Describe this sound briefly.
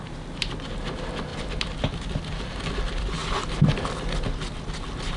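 Wooden stirring stick mixing two-part epoxy resin with its hardener in a plastic measuring cup: irregular clicking and tapping of the stick against the cup.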